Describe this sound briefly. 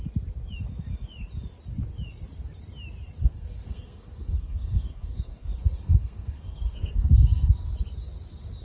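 Garden birds singing: scattered short chirps and whistles.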